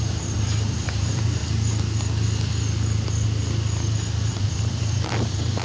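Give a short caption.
CSX freight train of loaded lumber flatcars rolling past at a grade crossing: a steady low rumble with wheels clattering over the rail joints, and the crossing bell ringing in an even rhythm.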